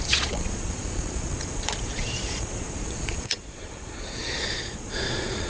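Handling of a baitcasting rod and reel: two sharp clicks about a second and a half apart over a steady low rumble, which drops after the second click.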